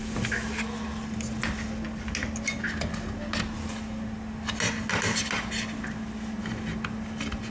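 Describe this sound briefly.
Black plastic opening pick and spudger clicking and scraping against an HTC A9 smartphone's frame and parts as it is pried apart. Scattered sharp clicks and a few longer scrapes sound over a steady low hum.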